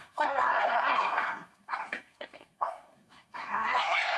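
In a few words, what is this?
dog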